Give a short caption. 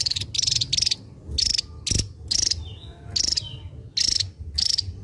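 Javan tesia calling.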